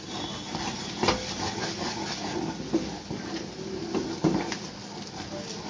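Wooden spatula stirring thick, bubbling gram-flour and sugar-syrup batter in a pan: soft scraping and sloshing, with a few light knocks against the pan.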